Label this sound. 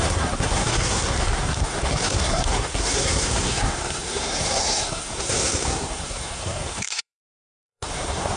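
wind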